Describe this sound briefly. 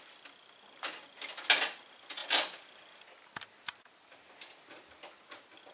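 Wire strippers clicking and snipping as insulation is stripped off 12-gauge electrical wire, with light ticks and rustles as the wire is handled.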